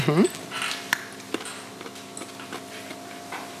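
A few faint short clicks and crunches of roasted almonds being picked from a small glass bowl and bitten, over a steady low electrical hum.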